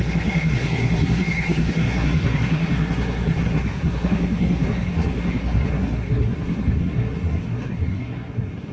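A ship's engines and machinery running with a steady low rumble and a thin steady whine above it, dropping in level near the end.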